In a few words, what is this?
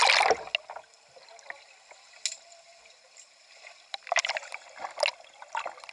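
water splash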